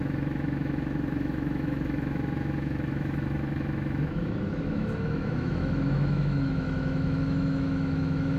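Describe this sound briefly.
Wright StreetLite single-deck bus engine heard from inside the passenger saloon.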